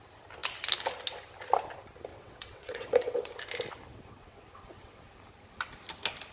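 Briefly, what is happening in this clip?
Wooden toy blocks clacking against each other and the hard floor as a child picks them up and stacks them: irregular sharp knocks, often several in quick succession.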